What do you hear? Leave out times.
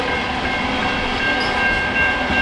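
Freight train cars rolling steadily past a grade crossing, wheels clattering over the rails, with the crossing's warning bell ringing steadily over it.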